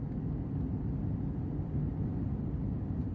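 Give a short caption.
Steady low drone of an Airbus A321's jet engines and airflow heard inside the passenger cabin as the airliner climbs after takeoff.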